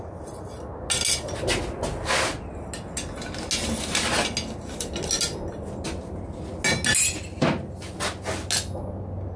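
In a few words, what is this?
hammer on anvil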